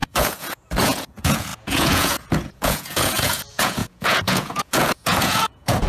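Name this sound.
furniture crash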